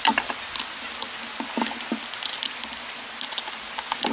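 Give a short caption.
Cordless drill-driver backing out the screws of a Shurflo 4008 water pump's housing.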